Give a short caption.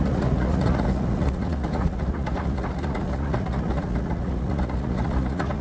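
Cabin sound of an Airbus A340-300 taxiing: a steady rumble from its CFM56 engines at idle and its wheels rolling on the apron concrete, with a constant low hum and many small knocks and rattles.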